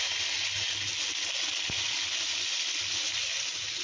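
Whole climbing perch (koi) sizzling as they fry in hot oil in a pan: a steady hiss, with a single sharp tick about two seconds in.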